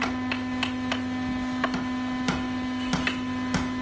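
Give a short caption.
Hand chisel cutting a carved relief into a hardwood board.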